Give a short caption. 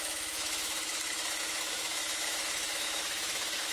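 Wood router running at high speed, cutting a hardwood blank that spins in a homemade lathe to round it down.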